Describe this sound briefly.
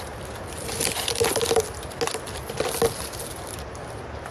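Dry twigs snapping and forest litter crunching as a large cut log is rolled by hand over the ground.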